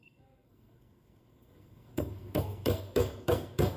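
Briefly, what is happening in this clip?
Claw hammer driving nails into a pine box joint.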